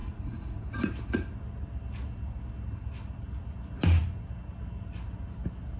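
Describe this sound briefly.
Glass panels being set into a metal cube frame: scattered clicks and knocks of glass meeting metal and of a suction-cup lifter being handled.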